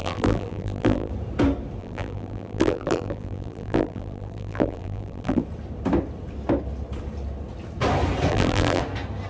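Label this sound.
kitchen utensils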